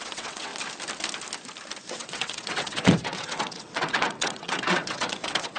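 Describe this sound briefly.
Hailstones pelting the car's roof and body, heard from inside the car: a dense, unbroken clatter of countless small impacts.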